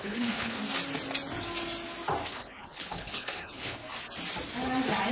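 Goats feeding on a pile of cut green leaves on a concrete floor: scattered rustling and crunching of stalks, with short clicks throughout.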